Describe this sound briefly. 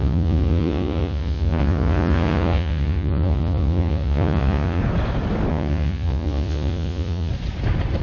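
Wind buffeting an action camera's microphone during a snowboard run, a steady low rumble.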